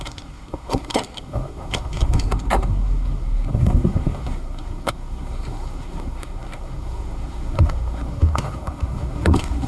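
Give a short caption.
Car cabin noise from a moving car that cuts off suddenly.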